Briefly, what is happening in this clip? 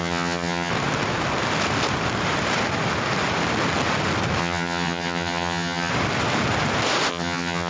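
Loud, steady wind buffeting the microphone in the open back of a moving truck, over the truck's road and tyre noise at speed.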